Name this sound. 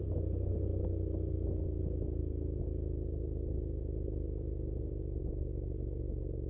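motorcycle engine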